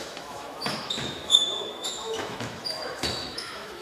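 A basketball bouncing on a hardwood gym floor, with several short high squeaks of sneakers, heard faintly in a large gym.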